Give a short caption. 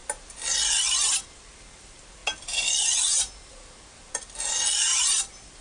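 Wüsthof chef's knife edge drawn across a wet 400-grit Bob Kramer whetstone.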